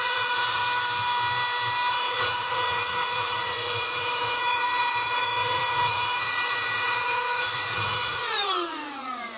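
Portable cordless mini vacuum cleaner switched on, its motor spinning up into a steady high whine while it sucks up sand and dust from a desk. Near the end it is switched off and the whine falls in pitch as the motor winds down.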